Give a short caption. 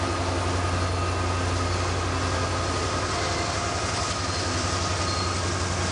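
A CN freight train rolling past close by, with a steady low rumble and high, steady wheel squeal.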